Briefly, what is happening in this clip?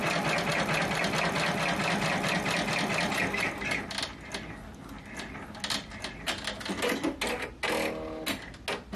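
Multi-needle embroidery machine stitching a running-stitch positioning line.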